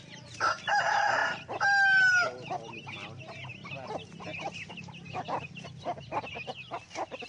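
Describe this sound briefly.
Chickens.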